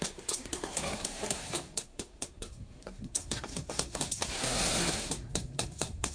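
Industrial sewing machines running in bursts, the motor noise swelling near the start and again about four and a half seconds in, with many irregular sharp clicks and clatters.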